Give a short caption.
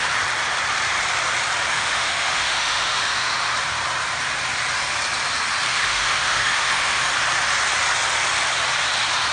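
Lionel model train running steadily around its track: a continuous even whirring noise of motor and wheels on the rails, with a faint low hum under it.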